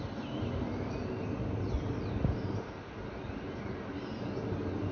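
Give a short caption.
Many birds chirping and calling together, with short, quick down-sweeping and rising calls overlapping throughout, over a steady low background rumble.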